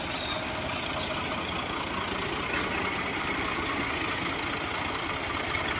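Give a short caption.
Diesel tractor engines running steadily, one tractor moving slowly closer so that the sound grows slightly louder.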